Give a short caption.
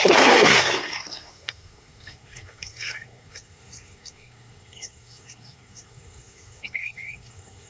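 Water sloshing and splashing at the edge of a stream.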